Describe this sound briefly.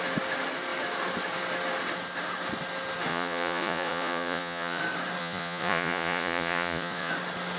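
Spindle of a 3040T desktop CNC router running steadily at 10,000 rpm while a 90° engraving bit cuts a vector pattern into an aluminium panel: a steady whine with a scratchy cutting noise that swells and fades several times as the bit moves between strokes.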